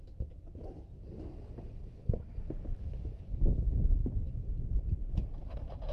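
Footsteps and knocks of someone stepping out of a boat's cabin onto the cockpit deck, over a low, uneven rumble of wind and handling noise on the microphone that grows louder in the last couple of seconds.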